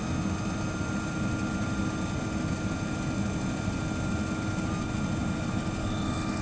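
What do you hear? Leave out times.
Heavy diesel machinery, an asphalt paver with a tipper truck feeding its hopper, running steadily as a loud drone with a steady whine.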